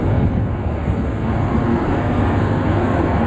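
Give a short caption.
Intercity train of passenger coaches rolling through the station: a steady low rumble of wheels on rail, with a few sharp clicks.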